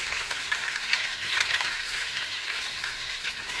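Chopped onion and green chilli frying in hot oil in a wok, with garlic and whole coriander seeds, for a tadka. It makes a steady sizzling hiss dotted with small crackles.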